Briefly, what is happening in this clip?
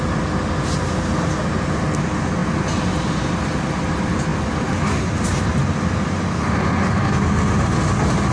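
Interior noise of a Solaris Urbino 12 III city bus on the move, heard from the passenger cabin.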